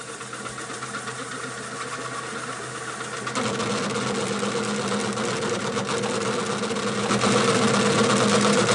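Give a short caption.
Wood lathe running steadily with a cherry platter spinning on it, a cloth held against the turning wood while the bottom is buffed; the sound swells and falls back several times.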